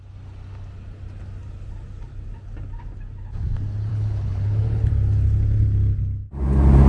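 Jeep Wrangler engine running with a low, steady hum that grows louder about three and a half seconds in. A little past six seconds it changes abruptly to the louder, steady sound of the Jeep driving on the road: an even engine drone under wind and road hiss.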